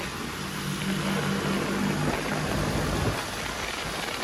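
Classic Vespa scooters' two-stroke engines running as they ride in a group, a low steady engine hum over wind and road noise. The hum drops away a little over three seconds in, leaving the wind and road noise.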